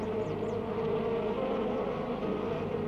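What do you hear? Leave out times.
A bee buzzing at flowers while it forages: a steady hum that grows a little louder.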